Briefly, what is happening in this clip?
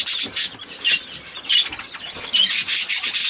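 Young Pekin bantam chicks peeping.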